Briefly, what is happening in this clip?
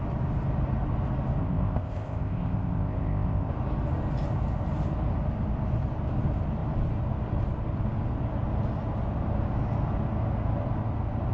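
Volvo B9TL double-deck bus's Volvo D9B six-cylinder diesel engine running at a steady cruise, with tyre and road noise, heard from inside the upper deck.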